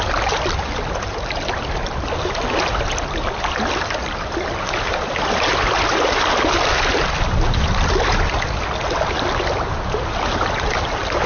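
Ocean surf washing onto a sandy beach: a steady rush of waves that swells louder about six and a half seconds in, then cuts off abruptly just before the end.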